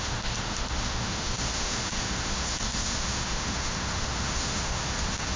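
Burning charcoal embers crackling, with irregular sharp pops and ticks over a faint steady hiss; the loudest pop comes near the end.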